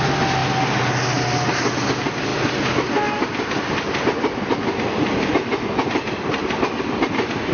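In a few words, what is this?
passing train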